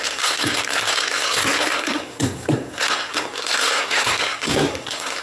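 Clear plastic bag crinkling as a chrome ratchet wrench, extension bar and socket are taken out, the metal pieces clinking together and knocking on the table in a string of sharp clicks.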